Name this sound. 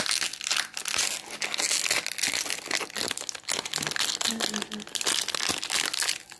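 snack wrapper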